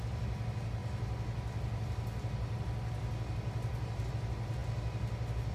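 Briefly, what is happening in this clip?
Steady low drone of a Scania K360EB4 / Irizar i6 coach's engine and running gear, heard from inside the passenger cabin, with a faint steady high tone and no rises in revs.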